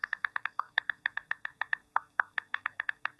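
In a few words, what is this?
phone keyboard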